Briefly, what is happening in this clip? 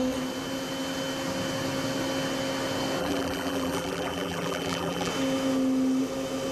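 Filtration molding press in operation: a steady mechanical drone with a humming tone that swells and eases several times, over a faint high whine.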